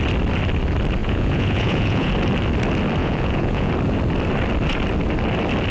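Strong wind buffeting the camera microphone: a loud, steady rumbling noise with no break.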